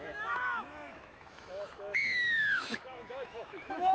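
Referee's whistle: one blast of just under a second that drops slightly in pitch, marking a try scored beside the posts. Players shouting around it.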